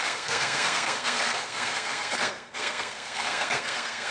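Thin plastic shower cap crinkling and rustling as it is stretched and pulled down over hair, with a few sharper crackles, the loudest about two and a half seconds in.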